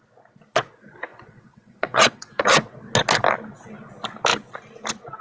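Cardboard trading-card mini boxes being handled and stacked on a tabletop. There is a sharp tap about half a second in, then scraping, rubbing and clicking of cardboard against cardboard.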